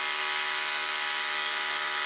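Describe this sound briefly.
Soda Can Robug toy's small electric motor spinning an off-centre quarter-circle weight: a steady buzz as the vibration jiggles the can along on its wire legs.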